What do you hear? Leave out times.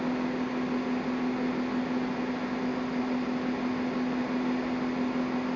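Steady whirring hum of a home-movie film projector running, with a constant low tone and an even hiss.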